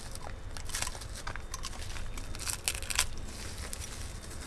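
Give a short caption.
Packing wrap being cut with a utility knife and torn off a bundle of hydraulic hoses: a run of short tearing, crinkling rasps.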